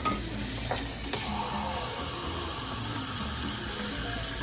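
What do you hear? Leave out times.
Water poured into a simmering pot of sancocho.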